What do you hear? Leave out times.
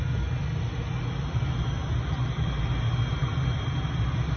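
Steady airflow noise inside the cockpit of a Grob Twin Astir two-seat glider in flight, mostly a low rumble, with a faint thin tone held steady above it.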